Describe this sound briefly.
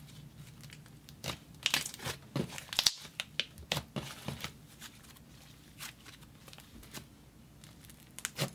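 Hands squishing, folding and stretching a float slime (clear slime with balls of cloud slime) that has been mixed into an icy slime, giving sticky crackles and pops.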